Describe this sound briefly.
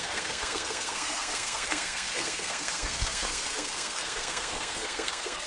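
Steady rushing noise of running water.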